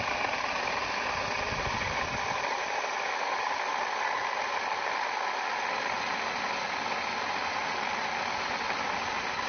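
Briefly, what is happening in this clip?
Scotts 24-volt cordless electric chainsaw cutting through a 9-inch oak log.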